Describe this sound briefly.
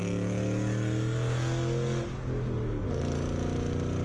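Car engine at full throttle, its pitch climbing through each gear and dropping back at several upshifts.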